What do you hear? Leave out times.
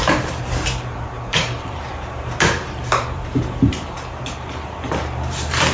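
Balinese kittens playing with an open cardboard box on a tile floor.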